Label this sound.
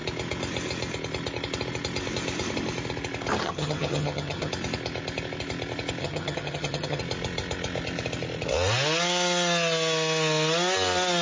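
chainsaw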